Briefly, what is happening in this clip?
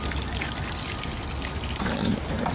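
Water splashing and trickling in a plastic bucket as a pond sample of mud and plants from a long-handled dip net is emptied and rinsed into the bucket's water.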